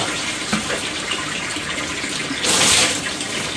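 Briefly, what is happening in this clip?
Water running steadily.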